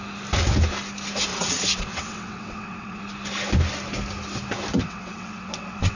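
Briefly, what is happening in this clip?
Hollow gaffer-taped cardboard box being handled and shifted: irregular knocks and thumps with a brief scrape.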